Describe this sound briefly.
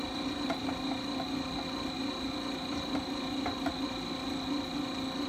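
Häussler dough mixer running while mixing: a steady motor hum with a thin high whine and scattered light ticks.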